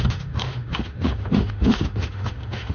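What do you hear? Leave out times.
A knife scraping the scales off a whole fish in quick, repeated strokes.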